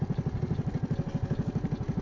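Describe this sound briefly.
Tuned 200 cc single-cylinder kart engine on a home-built go-kart running with a steady, rapid beat.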